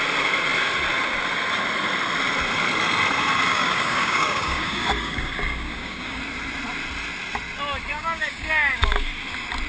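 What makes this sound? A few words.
kart wheels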